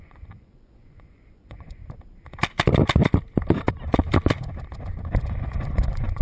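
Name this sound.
paintball marker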